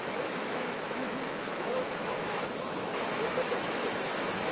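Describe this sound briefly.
A 30-metre two-tier waterfall, its water falling in a steady, unbroken rush.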